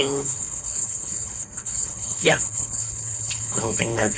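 Insects chirring outdoors as a steady high-pitched drone, with a few short vocal sounds from a woman at the start, about halfway through and near the end.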